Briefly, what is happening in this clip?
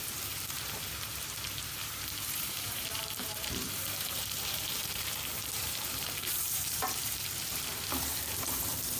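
Chopped onions with ginger and garlic sizzling steadily in hot oil in a kadhai, stirred with a wooden spatula, with a few scrapes and knocks of the spatula against the pan.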